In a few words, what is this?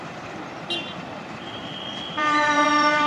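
train horn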